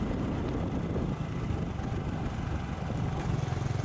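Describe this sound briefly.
Small motorcycle's engine running steadily under way, with road and wind noise.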